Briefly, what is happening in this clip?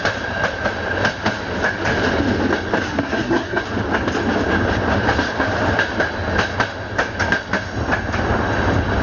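Passenger train coaches running at speed, heard from an open window: a steady rush of running noise with wheels clicking over the rail joints and a steady high ringing tone.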